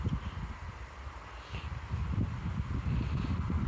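Soft, irregular low rumble and faint knocks of wind and handling noise on the microphone.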